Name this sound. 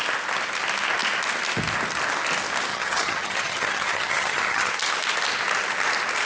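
audience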